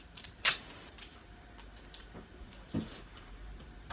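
A small plastic surprise packet being handled and worked at: a few sharp clicks and crinkles, the loudest just before half a second in, then a soft knock about two and a half seconds in, with scattered faint ticks.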